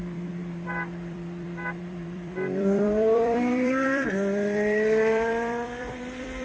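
Twin-turbocharged C8 Corvette's 6.2-litre V8, heard from inside the cabin. It holds a steady note, then goes to full throttle about a third of the way in: the pitch climbs, drops once at an upshift a little past halfway, and climbs again.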